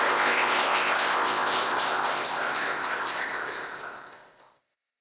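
Audience applauding, dying away and fading out about four and a half seconds in.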